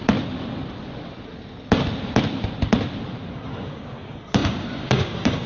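Firework shells bursting overhead in a display: about eight sharp bangs, one near the start, three in the middle and four in quick succession near the end, over a steady low rumble.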